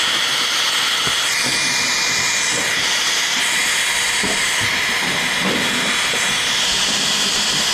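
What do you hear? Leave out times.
Handheld electric heat gun running, its fan blowing a steady airy hiss of hot air onto vinyl wrap film.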